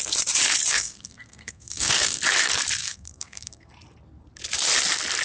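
Beach pebbles crunching and rattling close to the microphone in four short rough bursts, as stones shift under the hand and the phone.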